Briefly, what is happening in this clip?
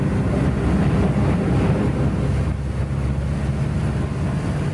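Engine and road noise heard from inside a moving minibus (marshrutka).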